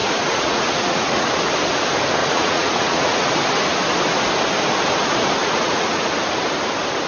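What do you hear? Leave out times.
Steady, even rushing ambient noise with no distinct events.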